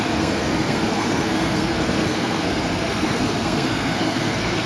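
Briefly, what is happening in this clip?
Istobal M'Start rollover car wash at work on a car.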